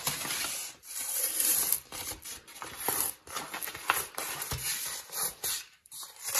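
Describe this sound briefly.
Wallpaper being peeled off a plaster wall by hand, the paper tearing and rasping in a series of irregular pulls.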